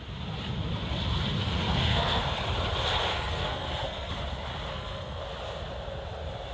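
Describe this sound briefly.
Jet engines of a British Airways Airbus A380 rolling along the runway.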